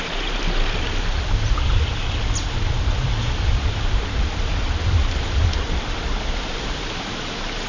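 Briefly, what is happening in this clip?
A forest creek running steadily.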